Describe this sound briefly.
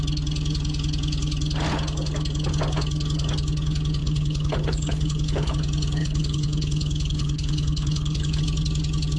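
UAZ off-road vehicle's engine running at a steady idle.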